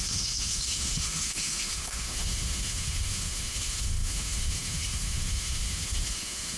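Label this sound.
faucet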